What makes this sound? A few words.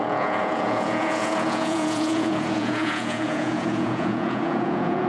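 race truck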